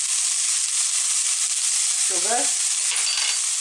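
Stir-fried cabbage, carrots, bell pepper and green beans sizzling steadily in a hot skillet, frying on the pan's remaining heat with the gas burner turned off.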